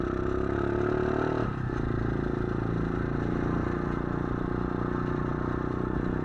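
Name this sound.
pit bike engine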